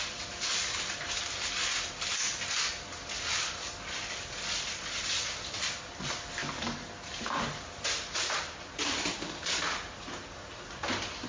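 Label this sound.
sizzling chicken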